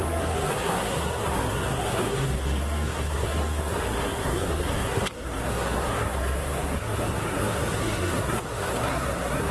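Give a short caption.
Diesel-hauled freight train passing: a steady rumble of locomotives and cars rolling over the rails, with a thin steady whine through the first two-thirds.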